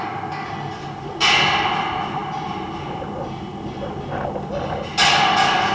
Lithuania, Utena, a fence
metallic fence...contact microphone recording